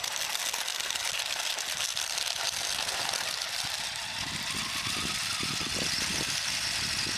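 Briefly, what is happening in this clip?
Radio-controlled plow truck driving and pushing snow.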